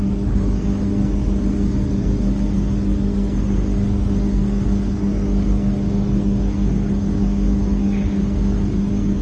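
A steady low electrical hum with faint background hiss, and one faint short sound about eight seconds in.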